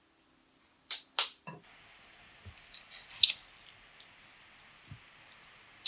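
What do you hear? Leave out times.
Metal cutlery clicking and tapping against a dish.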